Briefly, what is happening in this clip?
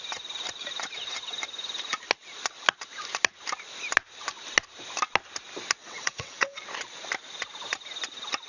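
Irregular sharp knocks and taps.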